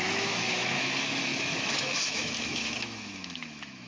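Willys-style jeep engine revving hard under load as it climbs a mound of loose rock, its pitch rising and falling and easing off near the end, with gravel crunching under the tyres.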